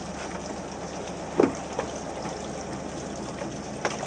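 Small fishing boat's engine running steadily at idle, with water splashing. A loud, short knock about one and a half seconds in, with lighter clicks near two and four seconds.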